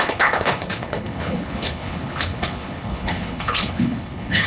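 A small group applauding by hand, the clapping thinning out after about a second and a half into a few scattered claps.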